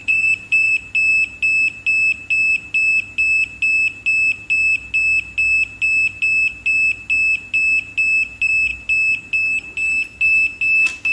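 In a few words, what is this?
buzzer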